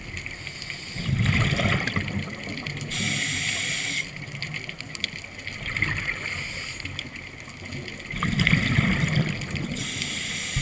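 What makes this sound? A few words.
scuba regulator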